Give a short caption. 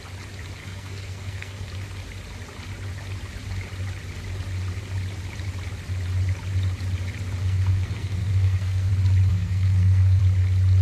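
Pond water running and trickling, heard through a camera submerged in the pond.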